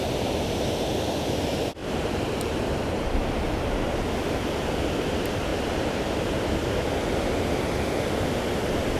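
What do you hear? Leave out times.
Steady rushing of water pouring over a low river spillway dam, a loud even roar of falling water.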